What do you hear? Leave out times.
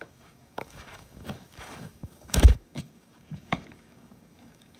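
Scattered knocks, clicks and light rustling of things being handled close to the microphone.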